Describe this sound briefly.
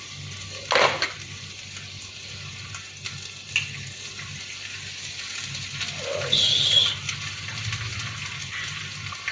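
Ground spice paste sizzling in hot oil in a frying pan, with a few sharp taps as eggs are cracked against the pan.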